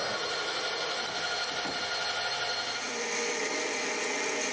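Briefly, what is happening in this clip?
Colchester Master 2500 metal lathe running steadily while a drill in the tailstock chuck bores into the spinning metal bar, a steady whine made of several held notes.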